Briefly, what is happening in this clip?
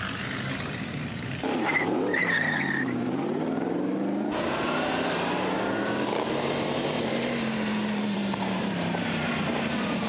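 Alfa Romeo Tipo B (P3) supercharged straight-eight racing engine.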